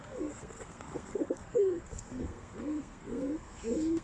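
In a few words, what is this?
pigeon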